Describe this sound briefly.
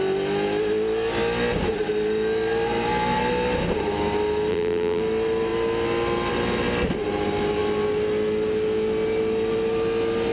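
VZ Holden V8 Supercar's V8 engine at racing speed, heard from inside the cabin.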